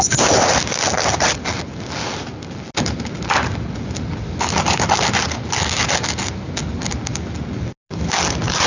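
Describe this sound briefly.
Paper rustling and crinkling in irregular bursts with short pauses, picked up by an open microphone on a video call.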